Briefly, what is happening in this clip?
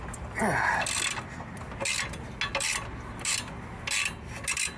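Socket ratchet being worked back and forth on an alternator mounting bolt.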